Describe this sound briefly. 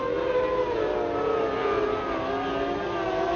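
A pack of mini sprint race cars running on a dirt oval, several high-revving engines at once, their pitches rising and falling and overlapping as the cars lift and accelerate through the turns.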